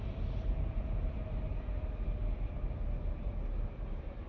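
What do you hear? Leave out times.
City street traffic rumbling, with wind buffeting the microphone. A faint vehicle whine falls slowly in pitch.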